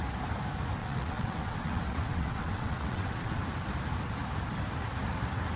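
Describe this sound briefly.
Crickets calling.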